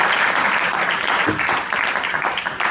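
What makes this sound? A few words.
applause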